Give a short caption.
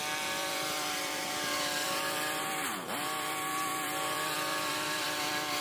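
Briggs & Stratton 20 HP Intek Plus engine of a Craftsman DLS3500 riding mower running at a steady speed while mowing.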